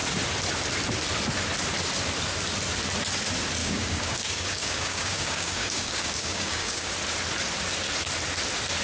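Steady rain falling, a faint even patter with scattered drips, and one sharp tick near the end.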